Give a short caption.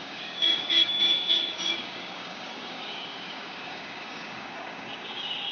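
Steady street traffic noise.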